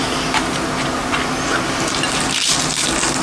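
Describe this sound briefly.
Flaky puff pastry crackling as it is torn apart with a fork and fingers on a ceramic plate, with small clicks of the fork against the plate.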